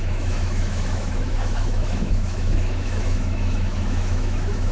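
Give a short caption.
A passenger ferry's engines running steadily under way, a deep, even drone heard from the open deck.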